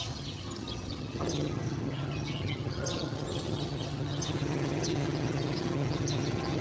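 Small birds chirping throughout. A vehicle engine comes in suddenly about one and a half seconds in and grows louder from about four and a half seconds in.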